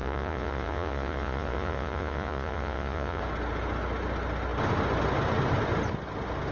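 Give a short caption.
Large harvest machinery running, combine harvesters and tractors, with a steady engine drone and a constant low hum.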